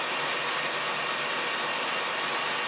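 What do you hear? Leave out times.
Colchester Master 2500 geared-head lathe running steadily at high spindle speed with a constant gear whine, while a tool turns down a small aluminium part.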